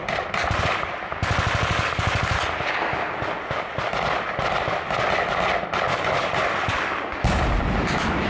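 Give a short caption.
Sustained automatic gunfire, several weapons firing in rapid, overlapping bursts.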